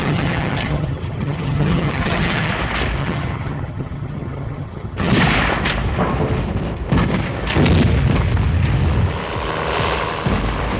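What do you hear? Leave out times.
Combat gunfire and explosions of a mock street-fighting exercise.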